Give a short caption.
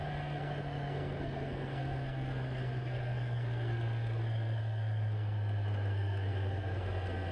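Yamaha R1 inline-four motorcycle engine heard from an onboard camera at highway speed, with wind rushing over the microphone.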